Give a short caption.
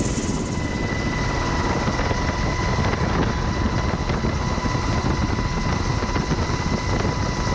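Loud, steady helicopter noise from inside the cabin with the side door open: the deep drone of rotor and engines under a constant high whine.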